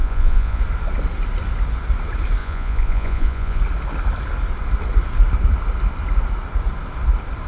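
Steady rush of river water spilling over a low dam and through a chute, with a few light paddle strokes splashing from a kayak and a low rumble on the camera's microphone.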